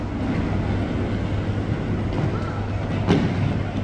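Roller-skate wheels rumbling steadily as they roll over the rink floor, with a couple of short knocks in the second half.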